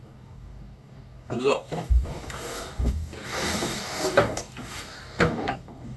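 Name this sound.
handling noise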